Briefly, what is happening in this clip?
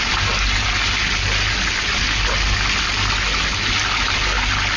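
Boiled chicken pieces frying in hot oil in a pan, a steady sizzle as they brown.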